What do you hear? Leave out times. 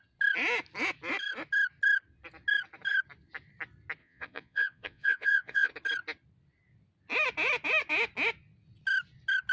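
Two hand-held duck calls blown by hunters, sounding runs of rapid quacking and whistling notes in bursts with short pauses between them, to lure ducks in to the decoys.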